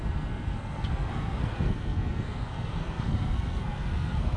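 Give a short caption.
Wind buffeting the microphone of a camera on a road bike moving at racing speed: a constant churning low rumble with a rushing hiss above it.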